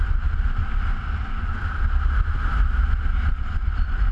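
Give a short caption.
Wind buffeting a body-worn GoPro's microphone during a downhill run on snow: a steady low rumble that swells and eases, with a hiss from sliding over packed snow.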